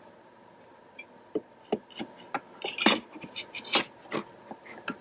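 Irregular light knocks and clicks of gloved hands handling a wooden beehive while opening up its entrance, about a dozen, the loudest in the middle stretch.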